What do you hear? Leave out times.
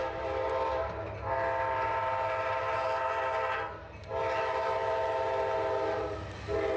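Amtrak passenger train's GE P42 diesel locomotive sounding its multi-note horn in a series of long blasts, with short gaps between them, to warn a grade crossing as it passes at track speed. The horn chord drops in pitch as the locomotive goes by. After the horn stops, a steady rumble and clatter of the passenger cars' wheels on the rails takes over.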